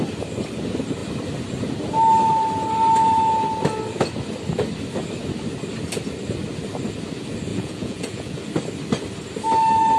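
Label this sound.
train horn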